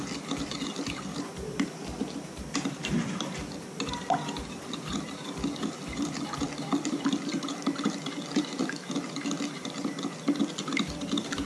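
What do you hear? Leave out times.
Wooden spoon stirring a runny egg, melted-butter, sugar and water mixture in a glass bowl: soft liquid sloshing with many small irregular taps of the spoon against the glass.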